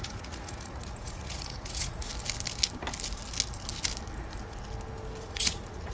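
Jewelry being handled: faint scattered light clicks and rustles over a low steady hum, with a slightly louder click near the end.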